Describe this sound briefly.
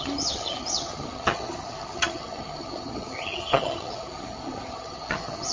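Birds calling in quick groups of three or four falling chirps over a steady faint background hum, with scattered sharp clicks and light knocks from bamboo poles being handled and binding wire being twisted with a hooked rod at a bamboo joint.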